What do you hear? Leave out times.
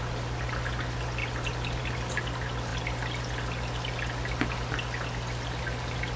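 Aquarium water trickling and bubbling steadily, with many small pops and drips, over a steady low hum.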